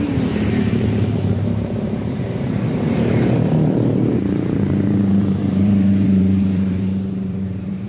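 Road traffic: motorcycle and car engines running past, a steady engine drone that eases off a little near the end.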